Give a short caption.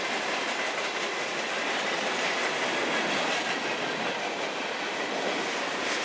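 Covered hopper and gondola freight cars rolling past, their steel wheels clicking steadily over the rail joints with a continuous rumble.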